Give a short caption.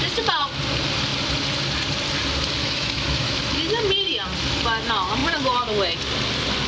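Meatballs frying in oil in a skillet: a steady sizzle.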